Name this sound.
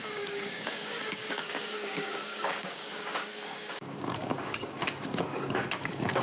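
hand tool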